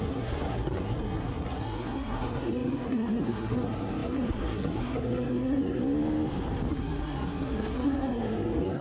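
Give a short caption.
Dirt bike engine running under constantly changing throttle, its pitch rising and falling again and again.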